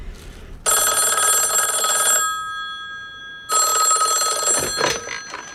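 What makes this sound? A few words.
telephone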